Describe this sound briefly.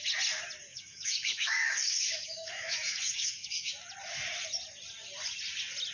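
Morning birdsong: many small birds chirping and twittering at once, a constant overlapping chorus of short high calls.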